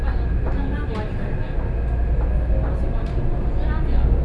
Beitou, Taipei City - Inside the MRT
Inside the MRT, Sony PCM D50 + Soundman OKM II